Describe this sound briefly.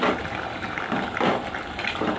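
Metal ladle stirring a thick chicken curry in an aluminium pot, knocking and scraping against the pot several times over a steady background hiss.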